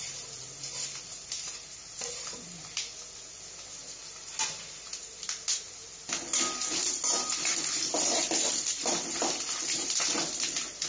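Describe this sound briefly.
A steel spoon scrapes and clinks against an aluminium kadai while stirring whole spices as they roast, with the spices rattling in the pan.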